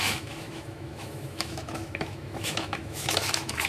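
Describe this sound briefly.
Paper pages of a pump manual rustling and being handled, in scattered crackly bursts over a steady low hum.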